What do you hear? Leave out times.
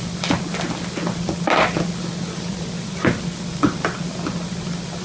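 Standard poodle puppy chewing an elk antler slice: irregular hard clicks and knocks of the antler.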